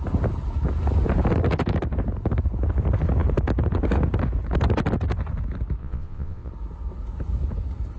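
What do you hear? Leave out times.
Car driving along a highway.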